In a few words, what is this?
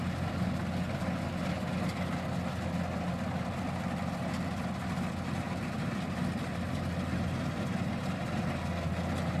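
combine harvester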